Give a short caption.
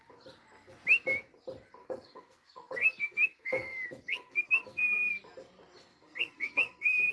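Alexandrine parakeet giving soft, short whistled chirps, each a quick upward flick ending in a brief held note, in several groups, with scattered faint clicks.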